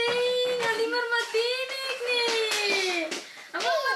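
Baby vocalizing in long, drawn-out, high-pitched vowel sounds, with a short break near the end before starting again.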